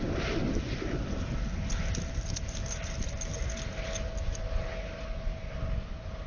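Helicopter flying past overhead: a steady low engine-and-rotor rumble with a thin steady tone above it, mixed with wind rushing on the microphone. A few light clicks come about two to four seconds in.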